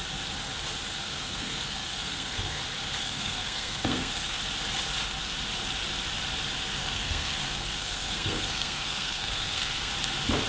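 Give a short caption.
Meat-stuffed green peppers frying filling-side down in oil in a frying pan, the meat searing to brown: a steady sizzle that swells slightly over time.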